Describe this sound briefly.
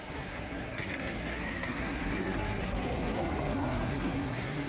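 A swollen, fast-flowing river rushing steadily.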